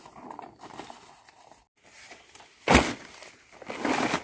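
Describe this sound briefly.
Large dong leaves rustling and crackling as they are gathered and handled, with several sharp snaps or knocks among them.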